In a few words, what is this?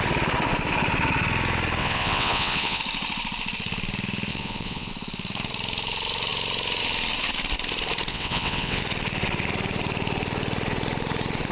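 minibike engine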